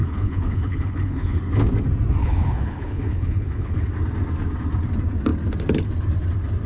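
A small boat's motor running steadily with a low hum, with a few light knocks about one and a half seconds in and again near the end.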